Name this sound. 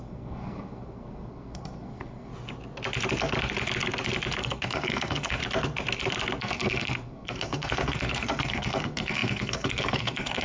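computer keyboard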